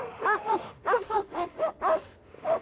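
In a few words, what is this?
dog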